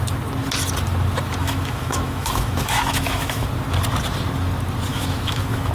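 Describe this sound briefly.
Hands wiggling and prying the plastic front faceplate of an Oculus Quest 1 headset: irregular plastic clicks, creaks and scrapes.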